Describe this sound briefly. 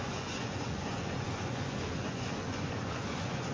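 Freight train of tank wagons rolling past at close range: a steady rumble of wheels on rails.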